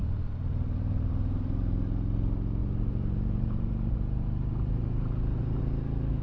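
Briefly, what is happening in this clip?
Harley-Davidson Road Glide's V-twin engine running steadily while riding, heard from on the bike over a rush of wind noise. The engine note rises and eases off a couple of times as the throttle is worked through gentle curves.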